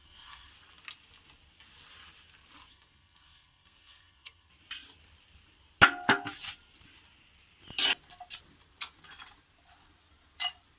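Metal spatula scraping and knocking against a metal karahi while stirring thick chana dal halwa, with a few sharp clangs, the loudest about five and a half seconds in and another about two seconds later.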